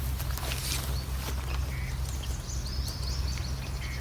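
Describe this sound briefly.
Outdoor forest ambience: birds trill in quick high runs now and then, over a low steady hum. Light clicks and rustles come from tent poles and nylon fabric being handled while a dome tent is pitched.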